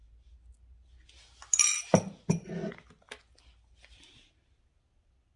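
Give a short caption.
Sharp clinks and taps of cake-decorating tools being handled.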